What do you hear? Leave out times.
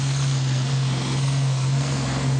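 Turbocharged diesel engine of a Pro Stock pulling tractor at full throttle, hauling a weight-transfer sled. Its loud, steady drone slowly falls in pitch as the engine is pulled down under the growing load.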